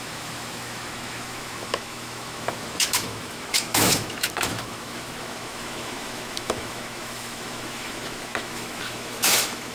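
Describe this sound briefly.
Hard candy forming machine running with a steady low hum.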